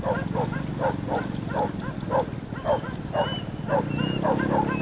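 Rapid repeated animal calls, about three a second, over a steady low hum, with short high chirps joining in the second half.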